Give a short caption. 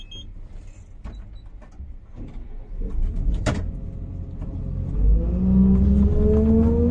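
Sumitomo 490 excavator heard from inside the cab.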